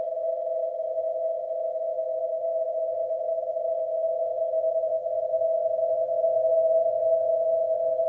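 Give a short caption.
Two metal tubes of a Pythagorean tone generator ringing together from a mallet strike.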